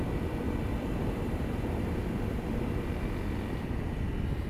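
Honda CRF300L's single-cylinder engine running steadily under way, buried in heavy wind rush on the microphone.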